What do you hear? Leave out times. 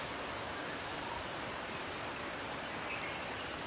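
A steady, high-pitched insect chorus drones on throughout, with faint scattered bird chirps.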